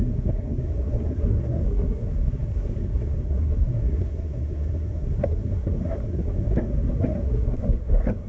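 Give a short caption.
Wind buffeting the microphone in a steady low rumble, over choppy river water.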